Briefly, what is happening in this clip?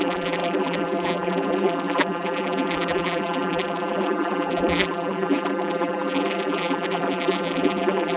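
Mountain stream running steadily, with a few faint clicks scattered through.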